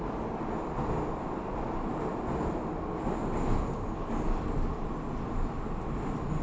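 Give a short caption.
St Petersburg Metro 81-556 "NeVa" train running at speed through a tunnel, heard from inside the car: a steady, loud rumble of wheels on rail, with faint high squeals coming and going.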